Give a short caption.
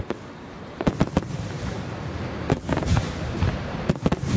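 Aerial firework shells bursting in quick, irregular succession.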